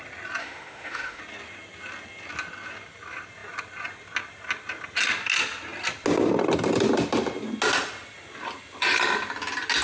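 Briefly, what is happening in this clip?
Glass marbles running through a plastic marble run.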